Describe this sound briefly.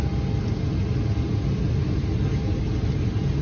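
Cabin noise inside a Boeing 777 moving on the ground: a steady low rumble from the jet engines and the rolling airframe, with a faint steady hum above it.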